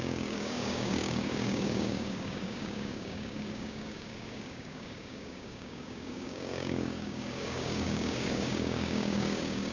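A pack of quarter midget race cars with Honda 160 single-cylinder engines running together at racing speed, a buzzing multi-engine drone. It swells louder as the pack passes close, about half a second in and again near the end.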